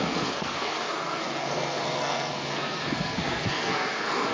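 Pressure washer spraying a high-pressure water jet against the metal walls of a calf pen, a steady hiss, with a few faint knocks about three seconds in.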